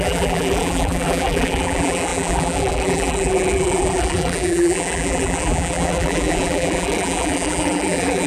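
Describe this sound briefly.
Japanese level-crossing warning bell dinging in a rapid, even rhythm.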